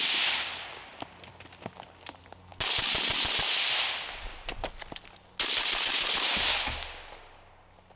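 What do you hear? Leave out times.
Suppressed AR-pattern rifle fired in three fast strings of shots (bill drills), each trailing off in echo.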